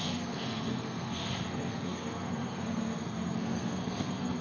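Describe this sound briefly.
Heavy diesel machinery of a mining excavator and haul truck running steadily with a continuous low hum.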